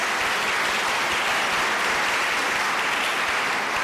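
A large seated audience applauding, a steady, dense clapping.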